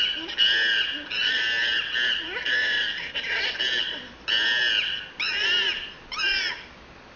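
Recorded monkey calls: a quick run of high-pitched calls, the last few arching up and then down in pitch, stopping near the end.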